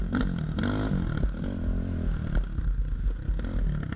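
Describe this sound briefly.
Race ATV engine revving hard, the pitch rising and falling with each throttle blip through the turns and ruts. The chassis clatters and knocks over the bumps.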